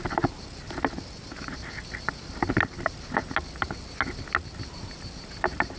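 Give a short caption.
Footsteps in flip-flops crunching irregularly over loose gravel and pebbles of a dry riverbed, with sharp clicks of stones knocking together.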